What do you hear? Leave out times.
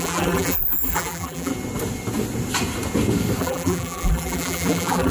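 Fully automatic N95 cup mask machine running.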